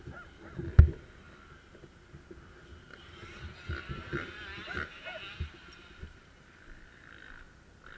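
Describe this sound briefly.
Dirt bike engine running at low revs, heard muffled through the camera housing, with irregular thumps and knocks as the bike rolls over the rough dirt track.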